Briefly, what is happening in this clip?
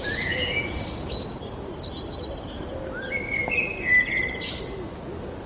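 Birdsong over a steady background hiss.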